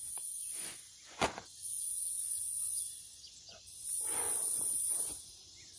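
Insects buzzing high in repeated bursts of about a second, every couple of seconds. A single sharp knock comes about one and a half seconds in, with footsteps and some handling noise in the grass.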